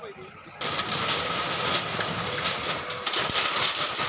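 A JCB backhoe loader's engine running hard as its arm tears down a roadside shed. It comes in loud and sudden about a second in, with a steady whine and some knocks of debris.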